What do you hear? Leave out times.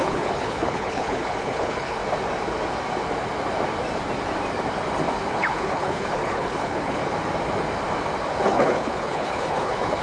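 A train running on its tracks: steady running noise.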